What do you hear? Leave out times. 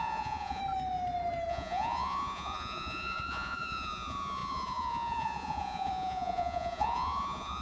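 Fire truck siren on wail: a tone sweeps up quickly.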